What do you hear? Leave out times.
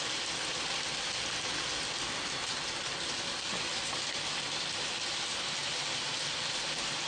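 N gauge model freight train running steadily on curved TOMIX track: an even rolling hiss of the small wheels on the rails, with an occasional faint click.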